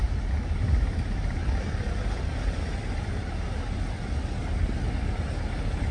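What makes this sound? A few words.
ferry engine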